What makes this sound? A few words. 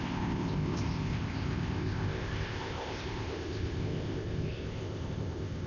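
engine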